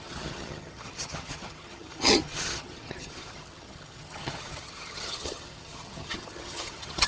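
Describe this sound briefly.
Irregular rustling and scraping broken by many sharp clicks and short knocks: rough agate stones and soil being handled and knocked together in gloved hands.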